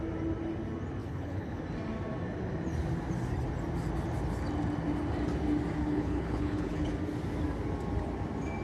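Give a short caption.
Street traffic at a tram and bus junction: trams and articulated buses rolling past over the track crossings.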